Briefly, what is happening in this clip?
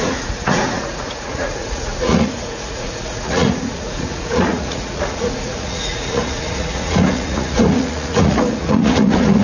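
Metre-gauge steam locomotive pulling away.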